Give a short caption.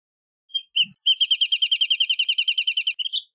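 Wrentit singing: two short lead-in notes.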